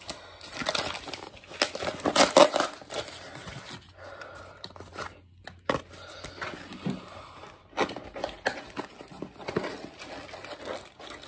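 Packaging being handled and unwrapped by hand: irregular crinkling and rustling with a few sharper rustles, loudest about two and a half seconds in.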